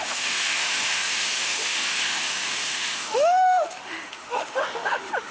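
Buckets of ice water poured over two people: a loud splashing gush lasting about three seconds. It is followed by a short loud shout and a few brief vocal exclamations.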